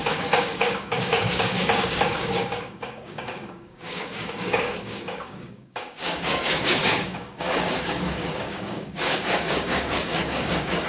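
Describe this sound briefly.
Sandpaper rubbed by hand back and forth over a wooden cabinet's surface in quick rasping strokes, pausing briefly a few times: the wood is being sanded back before painting.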